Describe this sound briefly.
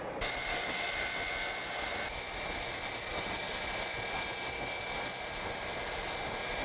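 Boeing 747SP's jet engines running on the ground: a steady rushing noise.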